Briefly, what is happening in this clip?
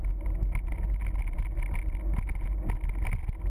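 Loud steady low rumble of wind buffeting the camera's microphone, mixed with the hum of 29er mountain-bike tyres rolling fast on asphalt, with small scattered knocks from the bike over the rough road surface.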